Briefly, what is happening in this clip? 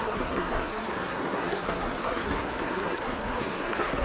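Creek water flowing steadily over a shallow rocky bed.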